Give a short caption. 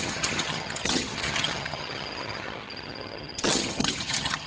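Live-fire rifle shots at a firing range: sharp cracks at irregular intervals, sometimes two or three in quick succession, from several rifles firing.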